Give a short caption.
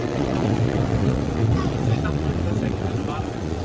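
Dark-ride boat ambience: a steady low hum under a general haze of noise with faint, indistinct voices.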